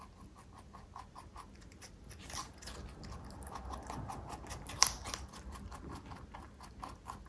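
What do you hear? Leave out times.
A lop-eared rabbit biting and chewing a raw whole cucumber: a quiet, steady run of small wet crunches.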